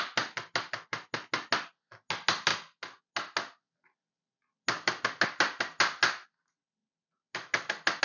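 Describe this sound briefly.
A cleaver strikes chicken breast slices rapidly on a plastic cutting board, flattening them.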